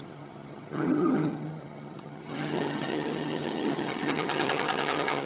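Bridge laser's head being driven along its gantry: a short loud burst about half a second in, then the motor-driven carriage running with a steady rushing noise for about three seconds, a fast rattle building in its later part before it stops.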